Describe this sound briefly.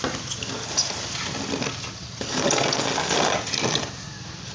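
Paddy rice being raked and pushed across the ground with a wooden rake to spread it for sun-drying.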